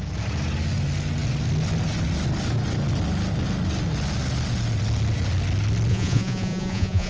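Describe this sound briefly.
Several demolition-derby cars' engines revving hard, their pitch rising and falling again and again as the cars push against each other, with occasional bangs of cars colliding mixed in.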